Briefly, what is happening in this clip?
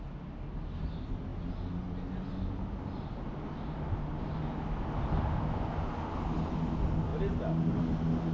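Street traffic sound.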